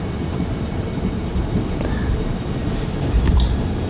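A few faint clicks from a computer mouse and keyboard over quiet room tone: a couple of clicks about two seconds in, then a soft thump and more clicks near the end.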